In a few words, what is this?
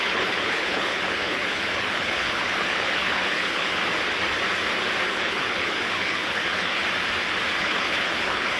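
rain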